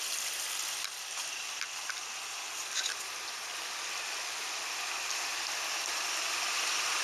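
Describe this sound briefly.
Tiered outdoor fountain's jets splashing into its basin.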